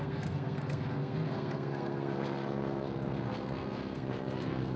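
Propeller aircraft engine droning steadily as the plane flies past in the dark, its pitch sinking slightly a little past the middle.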